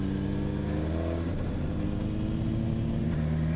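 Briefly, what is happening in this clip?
2019 Suzuki Katana's 999 cc inline-four engine accelerating up through the gears.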